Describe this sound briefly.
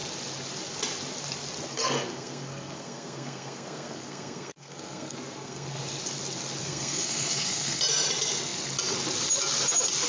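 Pork frying in a metal kadai, sizzling while a spatula stirs and scrapes the pan.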